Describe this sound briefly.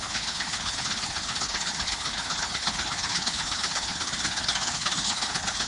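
Tractor engine running steadily under load with a front-mounted reaper's cutter bar working through standing wheat.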